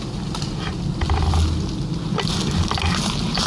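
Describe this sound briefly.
Footsteps crunching through dry leaf litter and twigs on a forest floor, irregular crackles and sharp clicks with dull bumps.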